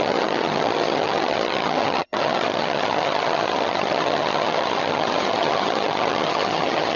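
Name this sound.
river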